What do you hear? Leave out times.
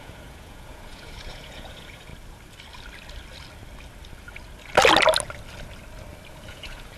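Sea water sloshing and splashing against an action camera's waterproof housing at the surface, muffled through the case.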